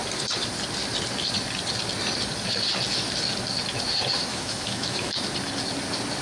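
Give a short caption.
French bulldog licking an ice cream cone held out to it: faint, irregular wet clicks and smacks of its tongue.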